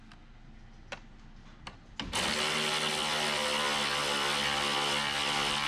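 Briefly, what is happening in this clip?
A few light metal clicks.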